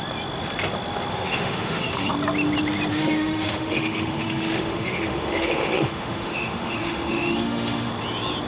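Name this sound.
birds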